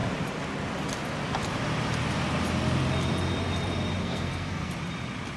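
Street traffic: a car passes close by at the start, then another engine swells and fades away over the following seconds.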